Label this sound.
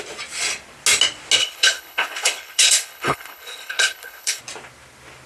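clicks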